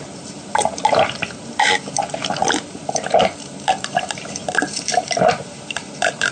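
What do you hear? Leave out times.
Close-miked eating sounds: chewing with many wet mouth clicks, and a few longer wet slurps.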